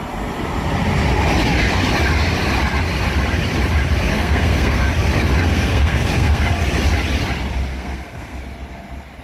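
Avanti West Coast Pendolino electric express train passing through the station at speed. A rumble of wheels on rail builds over about two seconds, holds loud for several seconds as the carriages go by, then fades as the train draws away.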